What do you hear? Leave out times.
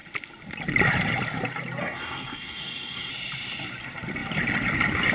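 A scuba diver breathing through a regulator underwater: a hiss of drawn air alternates with the bubbling rush of exhaled bubbles, about four slow breaths.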